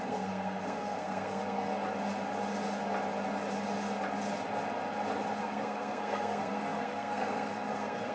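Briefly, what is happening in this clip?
Steady mechanical hum of the pipe-flow rig's running machinery.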